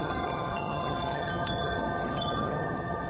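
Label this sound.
wind chime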